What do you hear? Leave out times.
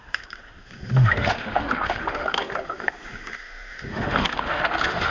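Scuba regulator breathing underwater.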